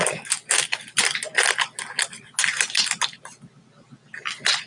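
A quick, irregular run of taps, clicks and rustles from hands handling things close to the microphone, with short pauses between clusters.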